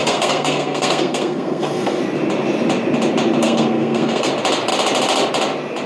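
Rapid, irregular clattering rattle, many clicks a second, over a steady low hum.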